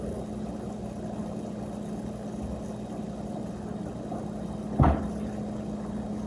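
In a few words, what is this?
rolling pin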